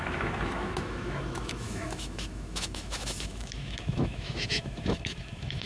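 Diesel freight locomotive approaching slowly, a steady low rumble. From about halfway through, a run of irregular sharp clicks and knocks comes in over it.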